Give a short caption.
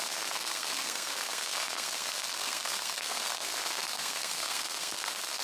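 Steady rain falling, an even hiss of drops.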